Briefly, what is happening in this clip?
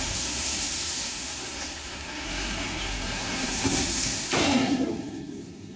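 Tata tipper truck's diesel engine running while crushed stone slides off the raised tipper bed.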